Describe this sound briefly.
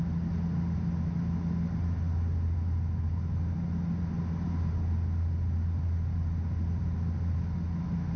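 Cabin drone of a Dash 8 Q400's Pratt & Whitney PW150A turboprops and six-bladed propellers on approach, a loud, steady low hum.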